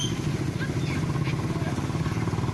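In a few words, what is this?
engine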